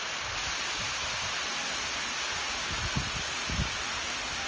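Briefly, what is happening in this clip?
Steady rushing of a wide waterfall cascading over stepped rock ledges.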